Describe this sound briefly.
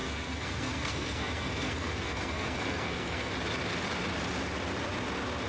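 Freight train hauled by several diesel locomotives approaching and passing close by: the engines run under load and grow louder as the lead units come alongside, with a steady low engine drone and wheel noise on the rails.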